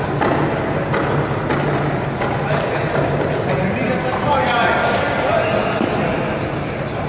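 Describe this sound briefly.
Many voices calling and talking over each other in a sports hall, with a basketball bouncing on the gym floor now and then.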